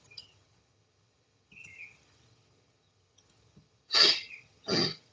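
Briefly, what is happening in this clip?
A man clearing his throat.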